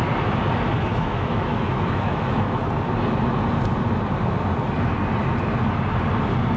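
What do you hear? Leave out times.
Steady road noise of a car cruising at motorway speed, heard from inside the cabin: tyre roar with a low, even engine drone.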